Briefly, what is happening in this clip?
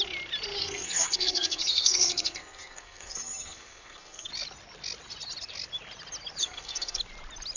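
Many small birds chirping and trilling together.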